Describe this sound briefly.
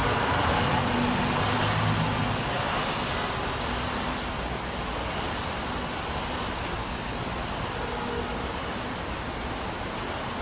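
City street traffic: a steady noise of passing cars.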